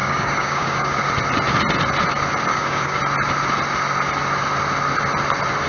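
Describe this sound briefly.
Sea-Doo boat's engine running at a steady cruise with a constant drone, over the rush of water past the hull.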